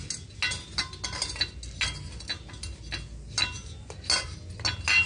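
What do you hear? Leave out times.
Irregular light clicks and clinks of a washing-machine motor's aluminium stator frame being handled while its copper windings are pressed into place by hand.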